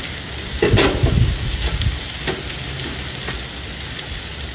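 Beef strips and sliced peppers sizzling steadily on a gas grill's griddle plate, with a sharp knock about a second in and a few lighter clicks later.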